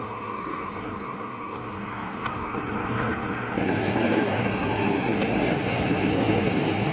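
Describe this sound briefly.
Camouflaged 2023 Ford Super Duty pickup truck driving slowly over uneven ground, its engine running steadily, with a few sharp clicks.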